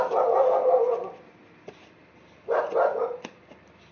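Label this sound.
dog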